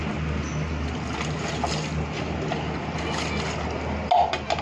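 Water sloshing and splashing in a plastic bucket as a rooster is washed by hand, with a sudden loud splash a little over four seconds in followed by a few quick drips and splashes. A steady low hum runs underneath.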